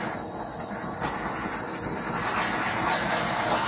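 Small handheld butane torch hissing faintly and steadily as it is passed over wet acrylic paint, growing slightly louder toward the end.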